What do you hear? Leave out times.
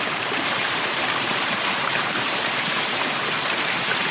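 Small waterfall cascading over rocks into a pool: a steady, unbroken rush of falling and splashing water.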